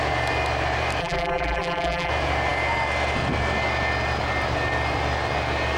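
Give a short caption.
McDonnell Douglas MD-88 jet airliner with rear-mounted Pratt & Whitney JT8D turbofans running on the runway: a steady rumble with a high, even whine over it.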